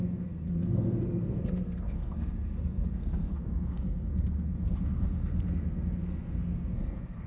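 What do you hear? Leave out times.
Ford Mustang 5.0 V8 with a Corsa performance exhaust, heard from inside the cabin, pulling hard through the gears.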